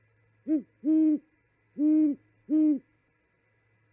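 Male great horned owl hooting a four-note phrase: a short first hoot, then three longer ones, each low and slightly rising then falling in pitch.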